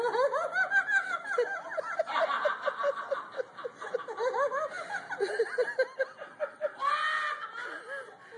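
A woman laughing helplessly and without a break, in quick rising-and-falling hoots, with a higher, louder burst about six and a half seconds in. This is the uncontrollable 'holy laughter' of being 'drunk in the Spirit' at a charismatic revival meeting.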